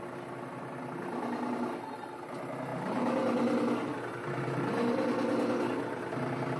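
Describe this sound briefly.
Hydraulic leaf-spring pressing machine running, its power unit working harder as the ram presses down on a steel leaf spring.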